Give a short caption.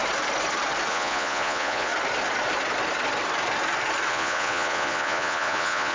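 IFA W50 truck's four-cylinder diesel engine idling steadily.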